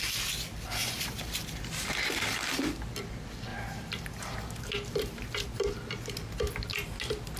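Wet squishing and small sticky clicks as a hand squeezes and turns slippery raw sea anemones in a bowl of chili oil and sauce. There is a louder squelch about two seconds in, then a run of short wet smacks.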